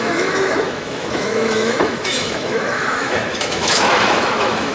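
Team of draft horses lunging into their collars and dragging a weighted pulling sled across the dirt floor, with a loud scraping rush about four seconds in, over crowd chatter.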